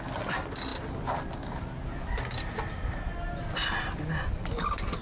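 Short metallic clicks and scrapes of a wrench tightening a fitting on the underside of a truck engine, so that it will not leak.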